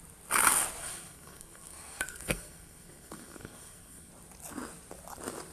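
A bite into crispy grilled food: one loud crunch about half a second in, then quiet chewing.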